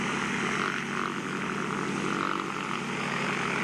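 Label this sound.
aircraft engine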